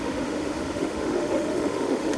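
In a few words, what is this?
freight train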